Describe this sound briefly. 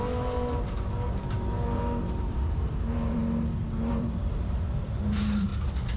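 Volvo 850 stock car's five-cylinder engine running hard while racing, held at a steady high pitch for a long stretch.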